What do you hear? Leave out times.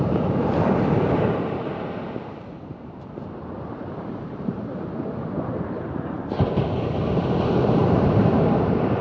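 Sea surf breaking and washing up a sandy beach.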